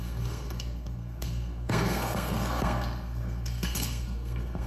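Cardboard shipping box being handled and opened by hand: a sharp snap about two seconds in, followed by about a second of rustling scrape, then another sharp knock and a few lighter taps.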